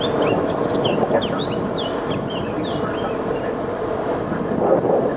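Steady rushing road and wind noise from travelling along the road. Over it, a bird sings a quick series of short, high chirps for about the first three seconds.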